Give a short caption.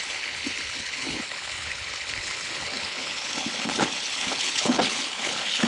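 Water running and sloshing.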